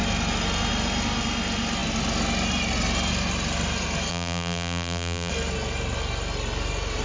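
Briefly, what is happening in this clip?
Small homemade wheel loader's engine running, its pitch wavering up and down as the machine drives and works the snow.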